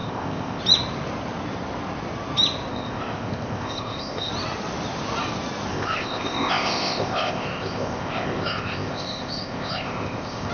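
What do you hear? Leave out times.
Birds chirping off and on, many short high notes.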